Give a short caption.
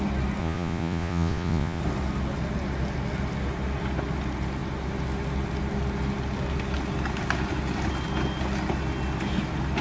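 Heavy diesel engines running with a steady low drone.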